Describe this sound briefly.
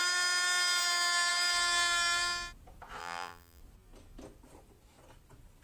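Trim router with a slot-cutting bit running and cutting into a plywood edge.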